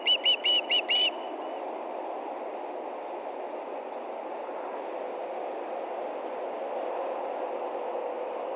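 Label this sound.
osprey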